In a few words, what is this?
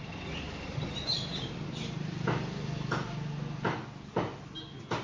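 knocking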